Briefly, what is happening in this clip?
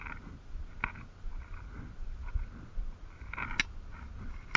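Fishing reel being cranked in short spells during a lure retrieve, a faint gear whir broken by several sharp clicks, over a low wind rumble on the microphone.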